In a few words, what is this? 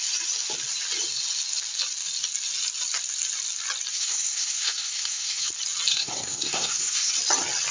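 stir-frying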